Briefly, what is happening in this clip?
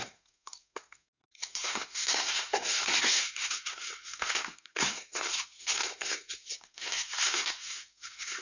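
Clear plastic binder pockets crinkling and rustling as they are handled, in irregular faint bursts.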